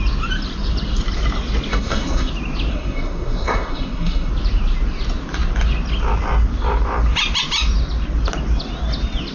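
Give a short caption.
Several wild birds calling.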